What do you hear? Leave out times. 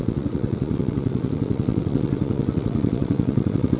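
Miniature railway diesel-hydraulic locomotive approaching and running past, its engine hum growing steadily louder.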